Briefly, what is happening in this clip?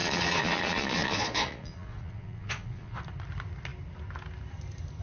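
Drill press boring through a steel tractor wheel centre disc.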